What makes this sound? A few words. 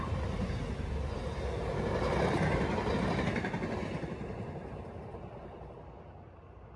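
train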